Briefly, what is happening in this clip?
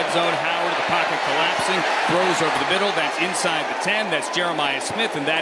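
College football TV broadcast played back at low level: a commentator talking over steady stadium crowd noise.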